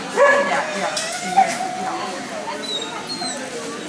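A dog barks once, sharply, about half a second in, then gives a long, wavering whine.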